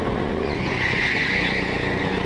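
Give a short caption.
Go-kart engine heard close from the kart itself, its pitch rising and falling as it accelerates out of and lifts into corners.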